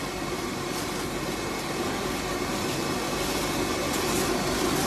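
Aluminium foil crinkling faintly a few times as it is pulled open off a cooked king crab, over a steady background hum.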